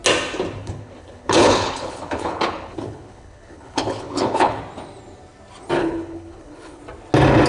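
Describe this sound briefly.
Sheet-metal clanks and scrapes from a loosened rear body panel of a Nissan 240SX being unbolted and handled.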